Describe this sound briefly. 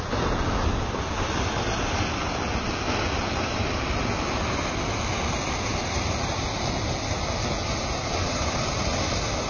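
Loud, steady rushing of a fast-flowing, muddy river, with no let-up or separate events.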